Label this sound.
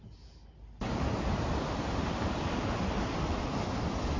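bird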